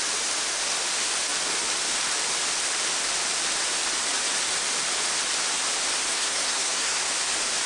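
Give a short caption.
Copperas Falls, a waterfall, pouring with a loud, steady rush of water.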